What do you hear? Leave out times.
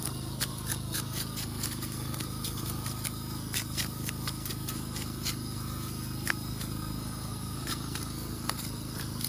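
A steady low motor drone, such as a vehicle running, with many small clicks and rattles scattered through it.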